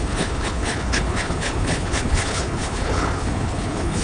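Pencil scratching on paper in quick, short hatching strokes, faint and regular at about four strokes a second.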